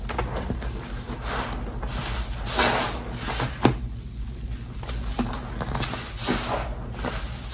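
Hands squeezing and kneading a soaked sponge in a basin of thick soap suds: repeated wet squelches and squishes of foam, with one sharp click about four seconds in.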